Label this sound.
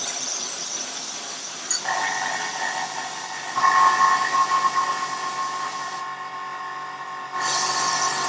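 airbrush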